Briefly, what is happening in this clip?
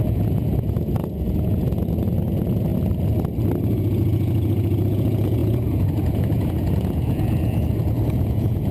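Motorcycle engines running at low speed in slow, crawling traffic: a loud, steady low rumble from the riding bike and the cruisers close around it.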